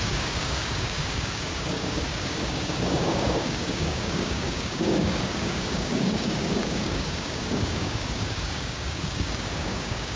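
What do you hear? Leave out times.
Thunderstorm: steady rain hissing.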